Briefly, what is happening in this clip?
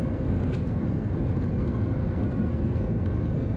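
Boeing 737-8 MAX's CFM LEAP-1B engines heard from the cabin beside the wing. They give a steady idle hum with a constant drone while taxiing.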